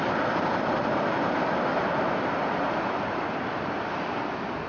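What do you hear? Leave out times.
Sea surf washing onto the shore.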